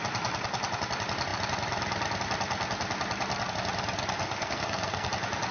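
Single-cylinder hot-bulb two-stroke engines of Lanz Bulldog tractors running, a fast, even beat of exhaust pulses that holds steady throughout.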